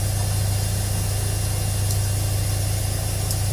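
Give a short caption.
Washing machine running: a steady, unbroken low hum over an even whirring hiss.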